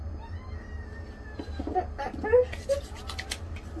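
Palms patting serum into facial skin: a quick run of light slaps in the second half.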